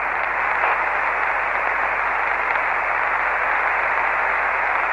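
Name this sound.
CB radio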